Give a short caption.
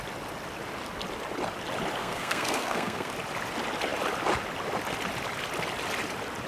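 Sea waves washing against the shore.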